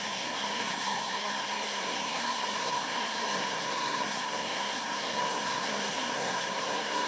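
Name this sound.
motor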